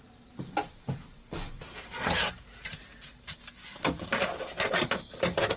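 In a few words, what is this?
transfer switch cover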